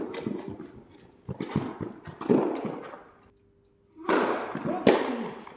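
Tennis rally: sharp racket strikes on the ball, ball bounces and scuffing footsteps on the court, at irregular intervals of about a second. The loudest crack comes about four and a half seconds in.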